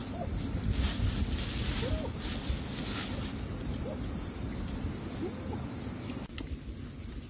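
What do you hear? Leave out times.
Steady high-pitched insect drone.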